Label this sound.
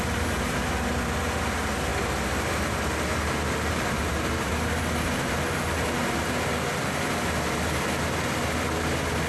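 diesel engine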